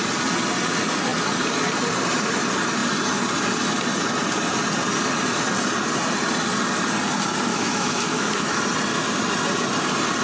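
Medu vadas deep-frying in a kadai of hot oil, a steady sizzle, over a steady low engine-like rumble.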